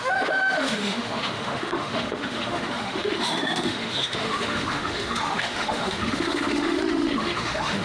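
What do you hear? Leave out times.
Running, splashing water with short low bird calls now and then, like cooing.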